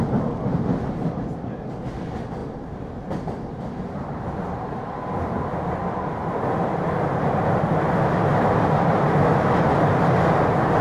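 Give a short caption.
Kyoto Municipal Subway Series 50 train running through an underground tunnel, heard from inside the car: a steady rumble of wheels on rail with a thin steady whine.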